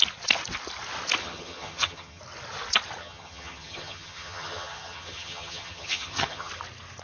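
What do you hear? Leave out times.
Water washing and trickling over a shingle beach, with irregular clicks and crunches of pebbles.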